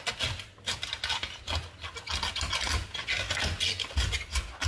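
Kitchen knife cutting through the crisp outer stalks at the base of a puntarelle (Catalogna chicory) head on a plastic cutting board: irregular scraping, snapping strokes with a few dull knocks.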